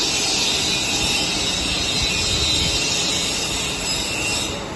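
Electric motor and gearbox of a stainless-steel mixer machine running, a steady hiss that dips briefly near the end.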